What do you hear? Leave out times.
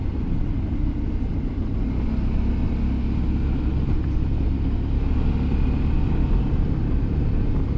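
Suzuki V-Strom DL650 XT's V-twin engine running under way, its note stepping up and down.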